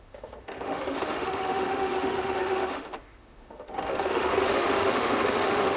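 Domestic sewing machine stitching lace trim onto fabric: two runs of about two and a half seconds each at a steady speed, with a short pause between.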